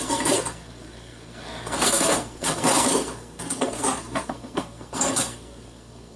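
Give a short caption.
Intermittent handling noise of kitchen utensils and dishes on a counter: a series of brief clinks and rustles with quiet gaps between.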